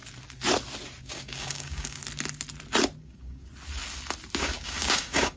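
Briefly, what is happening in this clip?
Chewy, slightly crunchy clay fizz slime being squished, folded and pressed by hand, giving irregular crackling pops and sizzles.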